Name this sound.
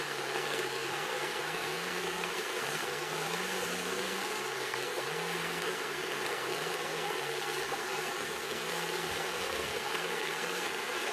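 stream water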